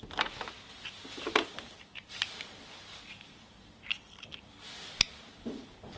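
Small hard-plastic toy parts of a Kinder Surprise figure clicking and tapping as they are handled and pushed together, with a sharper snap about four and a half seconds in.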